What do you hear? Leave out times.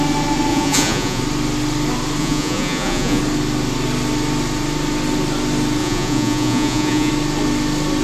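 Hidroteknik HTME 100 die-casting machine's motor and hydraulic unit running with a steady hum.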